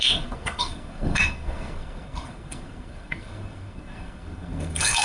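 Light clicks and knocks as a glass bottle of blue curaçao is picked up and handled, then a faint pour into a steel jigger over a stainless cocktail shaker, with a short louder burst of noise about five seconds in.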